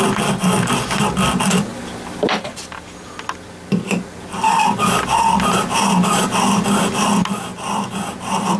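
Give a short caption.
Hand file and sharpening stone rubbing back and forth over a small steel Ruger Mark IV trigger part in a run of rasping strokes with short pauses, taking off about two thousandths of an inch so the disconnector bar has clearance to reset. A few sharp metal clicks come in between.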